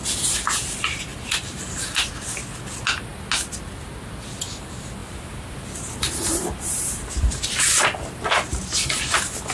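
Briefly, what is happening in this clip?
Scissors snipping and sheets of paper being handled.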